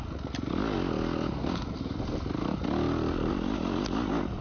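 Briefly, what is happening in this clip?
Dirt bike engine running hard, its revs rising and falling as the rider works the throttle along the trail. Scattered clatters and knocks come from the bike over bumps.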